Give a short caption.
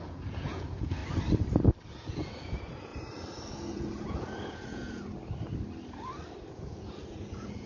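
Toy RC trucks driving on asphalt: a high motor whine rising and falling several times as they speed up and slow down, over tyre and wind noise.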